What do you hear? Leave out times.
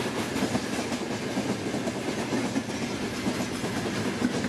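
Freight train of open wagons and tank cars rolling past: a steady rumble of steel wheels on rail with a clickety-clack over the rail joints.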